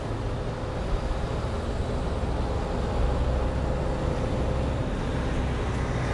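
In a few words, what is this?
vehicle engine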